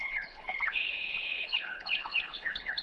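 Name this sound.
birds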